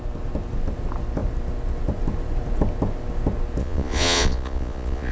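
Steady low rumble of room noise with faint, irregular light taps, and a short breathy hiss about four seconds in.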